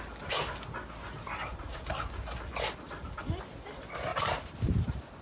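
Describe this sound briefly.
Dogs panting.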